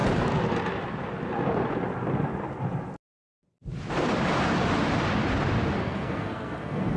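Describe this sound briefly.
Thunder.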